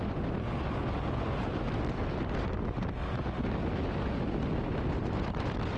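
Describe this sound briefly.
Paramotor trike's engine and propeller running steadily in flight, with heavy wind buffeting on the microphone.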